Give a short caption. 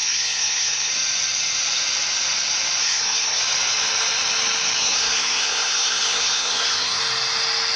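Sound decoder (ESU LokSound) of a Bemo model Rhaetian Railway electric locomotive playing running sound through its small speaker.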